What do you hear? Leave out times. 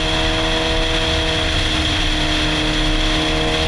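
Inline-four engine of a Yamaha sportbike running on the road.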